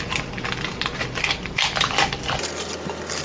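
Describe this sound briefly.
A kitchen knife slicing a tube of soft tofu on a wooden cutting board.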